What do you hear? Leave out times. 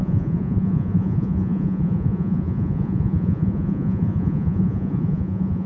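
Steady low rumble of cabin noise inside an Airbus A350-1000 airliner in flight: engine and airflow noise heard from an economy seat, even and unbroken.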